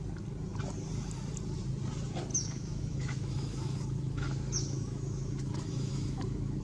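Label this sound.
ambience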